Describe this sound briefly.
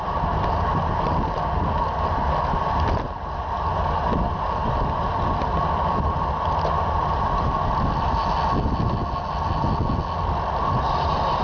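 Steady wind rush over the microphone of a camera mounted on a road bicycle moving at speed, mixed with tyre and road rumble on asphalt.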